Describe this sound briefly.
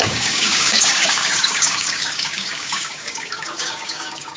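Smeg SA663X dishwasher running its pre-wash rinse, with a steady hum of the circulation pump and water spraying inside.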